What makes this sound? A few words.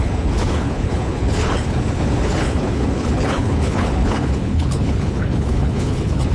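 train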